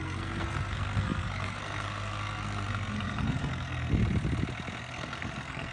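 Engine of a truck-mounted forklift running at idle with a steady low hum. About three seconds in it picks up, with a short rise in pitch and a louder rattle for about a second before settling back.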